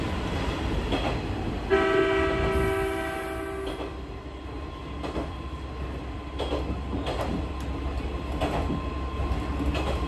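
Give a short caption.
Kanto Railway Joso Line diesel railcar running, with repeated clicking of wheels over rail joints.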